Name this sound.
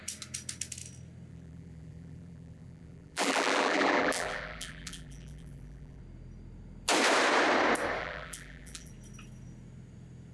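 pistol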